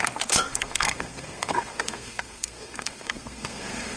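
A quick run of sharp clicks and knocks, loudest with a dull thump about half a second in, then scattered faint ticks.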